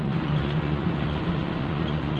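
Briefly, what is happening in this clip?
Bus engine running hard at speed, heard from inside the cabin as a steady low drone with road noise.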